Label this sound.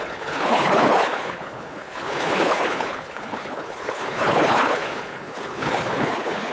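river water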